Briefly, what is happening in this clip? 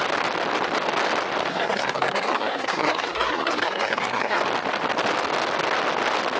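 Passenger train running at speed, heard from a microphone held out of an open carriage window: a steady rush of wind over the microphone mixed with the running noise of the carriage on the rails, with many faint clicks.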